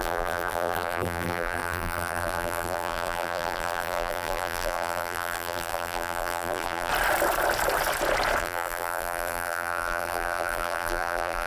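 Buffalo drumsticks frying in hot oil in a pan: a steady sizzle of bubbling oil.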